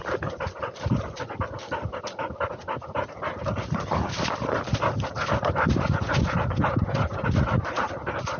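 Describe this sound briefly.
Labrador retriever panting fast and steadily after a run up a slope, breathing close to a camera strapped to its back.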